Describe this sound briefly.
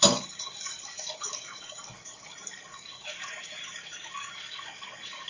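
Pork steak slices frying in their marinade in a stainless steel pot, a steady sizzling and bubbling.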